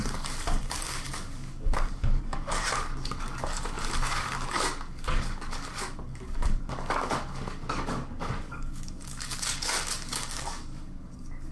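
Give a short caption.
Trading card packs being torn open and their wrappers crinkled, with scattered clicks and taps of cards and cardboard being handled.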